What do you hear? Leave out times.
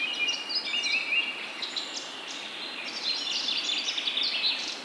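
Peyaju, onion and lentil fritters, sizzling in hot oil in a frying pan: a dense, continuous crackle of small pops as the batter fries.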